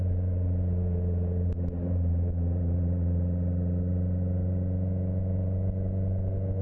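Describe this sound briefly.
Honda CBR 650F's inline-four engine running at low, steady revs.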